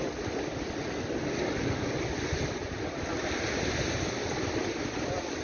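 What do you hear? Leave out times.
Sea surf washing and breaking against shoreline rocks, a steady wash of noise, with wind buffeting the microphone.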